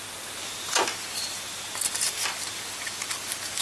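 Small parts of a starter relay being handled and fitted back together by hand: one sharp click about a second in, then light scattered clicks and rustles.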